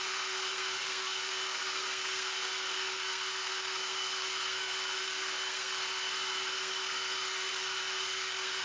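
Einhell TE-CD 18/50 brushless 18 V cordless drill/driver running with no load in low gear (speed 1, about 500 rpm at the chuck): a steady motor whine with a fan hiss, constant in pitch. Near the end the trigger is released and the motor brake stops it quickly, the whine falling briefly.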